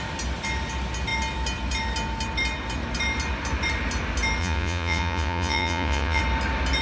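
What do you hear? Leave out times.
Railway crossing's mechanical bell ringing in steady, evenly spaced strokes, over a low diesel rumble that grows as two CN locomotives approach and pass through the crossing.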